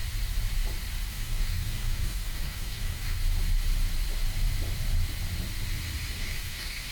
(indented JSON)
{
  "title": "Ave., Seattle, WA, USA - Living History (Underground Tour 6)",
  "date": "2014-11-12 11:55:00",
  "description": "Hissing from old pipeworks and valves, still operational. \"Bill Speidel's Underground Tour\" with tour guide Patti A. Stereo mic (Audio-Technica, AT-822), recorded via Sony MD (MZ-NF810).",
  "latitude": "47.60",
  "longitude": "-122.33",
  "altitude": "30",
  "timezone": "America/Los_Angeles"
}